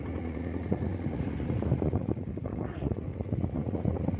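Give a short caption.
Motorcycle engine running steadily at low road speed, a fast, even beat of exhaust pulses.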